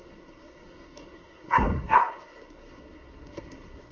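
A dog barks twice in quick succession, loudly, about two seconds in.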